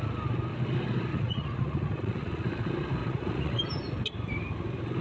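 Motorcycle engine running steadily while riding, with wind and road noise, and a single sharp click about four seconds in.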